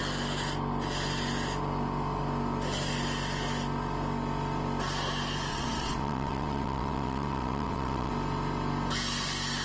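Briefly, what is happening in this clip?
Compressed-air blow gun hissing in about five short blasts, clearing crud out of the head-bolt holes of a diesel engine block so the bolts won't crack the block when tightened.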